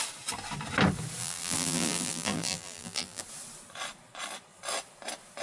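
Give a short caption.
Kitchen utensils handled around a freshly toasted hot sandwich.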